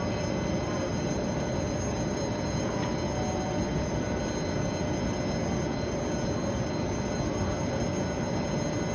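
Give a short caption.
Taiwan Railways E300-series electric locomotive standing still at a platform, its equipment running with a steady hum and a steady high-pitched whine.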